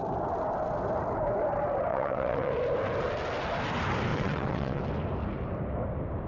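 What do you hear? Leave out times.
Fighter jet, a Hellenic Air Force F-4 Phantom, making a low-level pass through a valley.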